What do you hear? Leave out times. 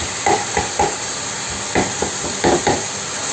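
Diced chicken frying in a pan with a steady sizzle. A spatula stirs and knocks against the pan in quick clusters.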